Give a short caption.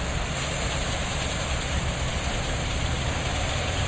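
Cotton module truck's engine running steadily while the truck's moving floor unloads round cotton bales.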